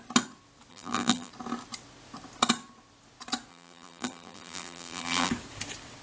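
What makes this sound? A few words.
metal tool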